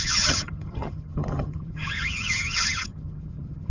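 Fishing reel being wound in short bursts, a zipper-like whirr with a wavering pitch, twice, as a hooked flathead is retrieved.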